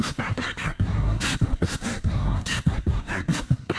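Solo beatboxing into a handheld microphone, amplified through a PA. Quick vocal kick, snare and hi-hat hits in a fast rhythm, with deep bass sounds through the middle.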